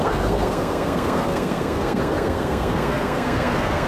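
Shallow sea water washing over a rocky shore: a steady wash of small waves and flowing water.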